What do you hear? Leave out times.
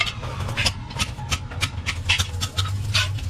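Hand hammer striking a steel flat bar laid on a steel block.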